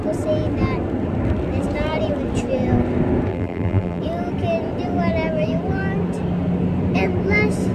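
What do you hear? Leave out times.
A young child singing in a high, wavering voice with the words indistinct, over a steady low rumble.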